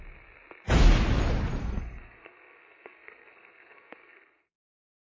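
Trailer sound-design boom: a second heavy hit lands about half a second in, on the fading tail of an earlier one, and dies away over about a second. A faint steady hiss with a few soft clicks follows and cuts off near the end.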